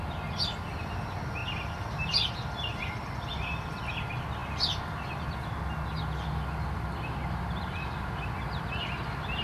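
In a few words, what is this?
vehicle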